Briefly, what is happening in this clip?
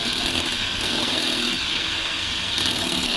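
Small hand-built multi-cylinder model engine running steadily, its pitch shifting up and down several times.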